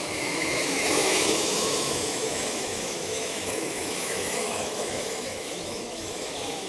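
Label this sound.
RC car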